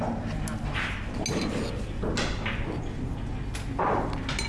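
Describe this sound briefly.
A few sharp pool-ball clicks, with low voices in the room.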